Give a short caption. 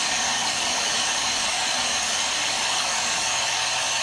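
Magnetic drill (mag drill) running under load as it cuts a hole through steel, a steady high motor whine over a constant cutting noise.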